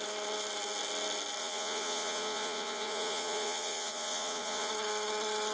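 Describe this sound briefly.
Homemade vibrating contact breaker with widia steel (tungsten-carbide) points on a fish-shocker coil, run from a 12-volt battery, buzzing steadily while it drives a test bulb.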